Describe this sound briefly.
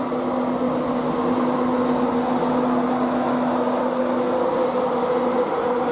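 A train running at the station.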